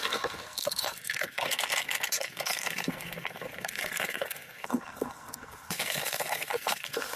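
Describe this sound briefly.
Scattered knocks, scrapes and clicks of plastic drain pipe fittings as a sink P-trap is fitted back on by hand.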